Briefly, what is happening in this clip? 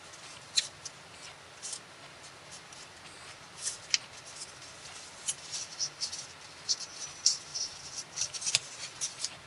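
Sheet of colored copy paper crinkling and crackling as it is folded and creased by hand, in irregular crisp rustles.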